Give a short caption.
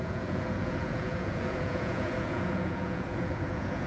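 MR-73 rubber-tyred metro train moving through the station.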